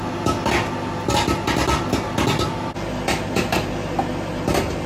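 Popcorn popping inside a running LG microwave oven: irregular sharp pops, several a second, over the oven's steady hum.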